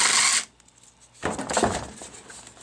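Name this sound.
cordless drill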